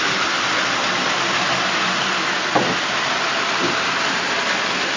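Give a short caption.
Several battery-powered Plarail toy trains running at once on blue plastic spiral track, their small motors and wheels on the plastic making a steady dense noise.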